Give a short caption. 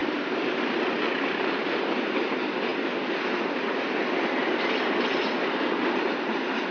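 CC 206 diesel-electric locomotive hauling a container freight train, approaching and passing close by.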